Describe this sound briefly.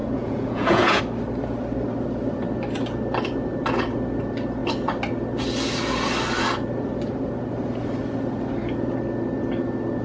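Handling of a meat-injector syringe while marinating a turkey.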